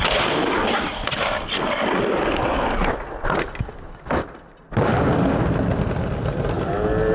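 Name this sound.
skateboard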